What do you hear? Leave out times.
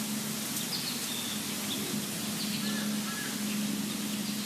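Outdoor ambience: a steady low hum that swells and fades, with a few faint, short, high bird chirps scattered through it.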